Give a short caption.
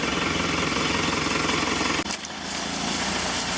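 Dump truck and Case 580 backhoe engines working hard under load while the backhoe is towed up off a soft ledge.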